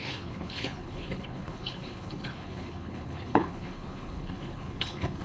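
A person slurping and chewing instant noodles eaten with chopsticks from a paper cup, with soft scattered clicks and one louder knock about three and a half seconds in.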